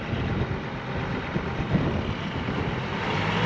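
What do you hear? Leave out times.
John Deere 5075M tractor's diesel engine running as the tractor is driven.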